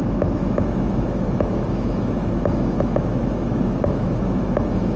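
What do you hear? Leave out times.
Stylus tip tapping on a tablet's glass screen while handwriting: about a dozen sharp, irregularly spaced clicks over a faint steady background noise.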